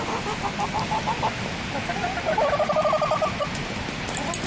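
Leghorn hens clucking: a loose string of short clucks, then about two and a half seconds in a louder, quick run of about a dozen clucks lasting about a second.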